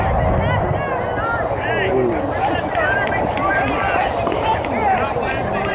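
Distant, overlapping shouts and chatter from youth soccer players and sideline spectators carrying across an open field, with no single voice clear.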